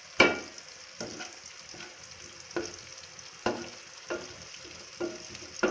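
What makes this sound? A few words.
frying pan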